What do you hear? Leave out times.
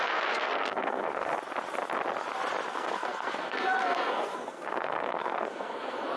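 Wind buffeting and rushing over the microphone of a paraglider's camera during the takeoff run and climb-out.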